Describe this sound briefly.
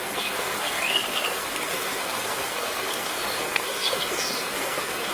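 Two-day-old canary chick begging with short, high cheeps in quick clusters.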